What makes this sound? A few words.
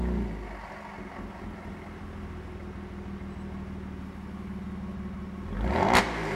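car exhaust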